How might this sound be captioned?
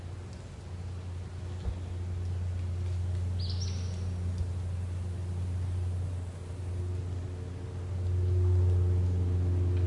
Lazy Summer 48hz drowsy plane woods Blue Jays MKH8020 lkmbor JULY 18 2022
A drowsy, warm lazy hot day in mid-summer in the forest of the Midwestern USA. As is the case around mid-July, the birds are not singing as much. Perhaps they are just exhausted from raising a family and wilting from the heat. The insect chorus ebbs and flows, like the ocean waves creeping up on the beach, and retreating back. Except, unlike the ocean which never stops moving, the insects will eventually stop singing and hibernate for the winter.
I have always loved the sound of propeller-driven planes and their slow, molasses-like sound. That sound has always induced a melancholy touch to the recordings. To me, this drowsing plane symbolizes change -- even though the birds and plants are still in full growth, the end is near...in about four more weeks schools will resume, the emphasis for many will turn inward. Leaving the woods to deal with the transition. The droning plane, like ocean waves, symbolize change...in several months there woods will be drastically changed.
Droning, field-recording, Forest, Nostalgic, Summer